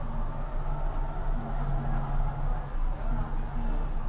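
Steady low mechanical hum with a rumble underneath, unchanging throughout.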